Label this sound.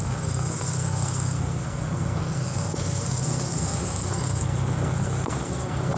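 cricket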